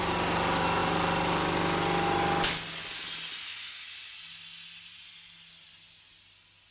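An air compressor running steadily, then shutting off about two and a half seconds in with a sudden loud hiss of escaping air that fades away over the following seconds.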